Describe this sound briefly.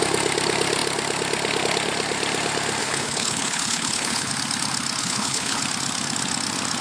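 Light aircraft piston engine of a De Havilland Moth Major biplane idling on the ground with the propeller turning.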